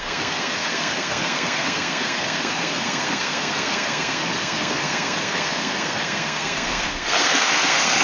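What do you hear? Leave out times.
Rushing water of a spring-fed waterfall and stream, a steady hiss.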